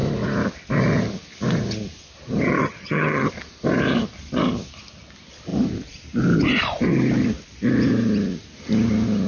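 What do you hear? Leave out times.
Seven-week-old Doberman puppies growling as they play-fight.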